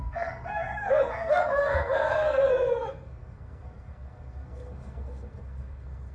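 A young rooster crowing once: a single call of about three seconds that falls in pitch as it ends.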